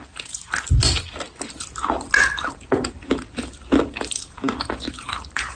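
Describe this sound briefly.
Close-miked biting and chewing of something hard and crunchy.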